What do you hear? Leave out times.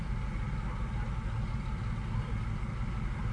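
Diesel locomotive engines of a freight train (GAIA No. 5281 leading, ALCO RSD-16 No. 8273) running with a steady low rumble.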